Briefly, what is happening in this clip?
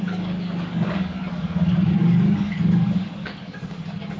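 Water sloshing and dripping in a large aquarium holding Oscar fish, with a steady low hum underneath.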